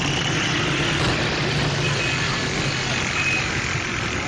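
Motor vehicle running steadily with loud, even road noise.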